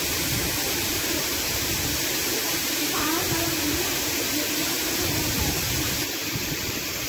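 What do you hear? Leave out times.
Steady rushing of a waterfall and fast-flowing river water, an even noise that holds at the same level throughout.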